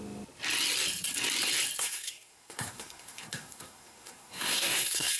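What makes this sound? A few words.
toy car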